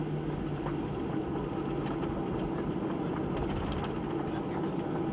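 Cabin noise of a Boeing 737-800 beginning its take-off roll: the CFM56-7B turbofans run loud and steady, over a low rumble from the airframe rolling on the runway. A low hum drops away about half a second in.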